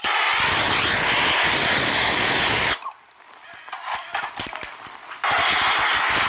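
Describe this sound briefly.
Gas torch flame making a steady loud rushing hiss.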